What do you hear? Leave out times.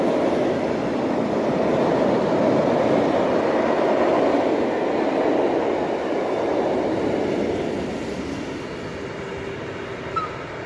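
Passenger train crossing a steel truss bridge.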